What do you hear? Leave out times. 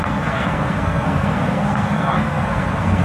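Steady low rumble of gym room noise with a murmur of voices, and a few soft knocks.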